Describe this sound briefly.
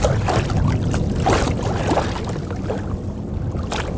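Water lapping against a kayak's hull, with irregular soft knocks and a low steady hum underneath.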